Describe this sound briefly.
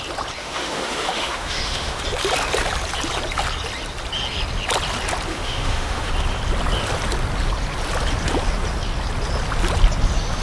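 River water lapping and splashing in irregular strokes.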